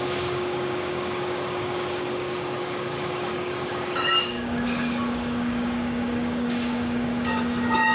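Workshop machinery running with a steady hum and noise, its tone stepping down in pitch about four seconds in. A brief ringing tone comes about four seconds in and again near the end.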